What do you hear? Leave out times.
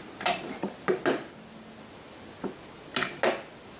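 Someone rummaging through a box of odds and ends: scattered knocks and clatters of small hard items being picked up and put down.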